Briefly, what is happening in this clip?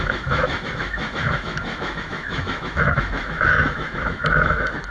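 Steam-hauled passenger train on the move, heard from an open carriage window: a steady rumble and rush of wheels on track and air, with uneven louder surges and a few sharp clicks.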